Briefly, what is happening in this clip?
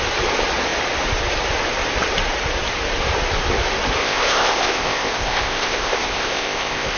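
Small waves washing steadily onto a sandy shore.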